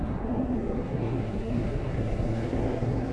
Gerrit Rietveld Academie - Change of Anouncement
During the day the intercom made an anouncement that was rather unusual.